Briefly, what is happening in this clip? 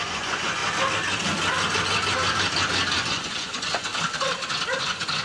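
An old sedan's engine running as the car drives, with a steady hiss behind it.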